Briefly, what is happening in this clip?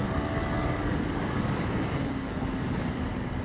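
KTM Duke 390's single-cylinder engine accelerating hard through the gears, its pitch climbing and falling back with each upshift.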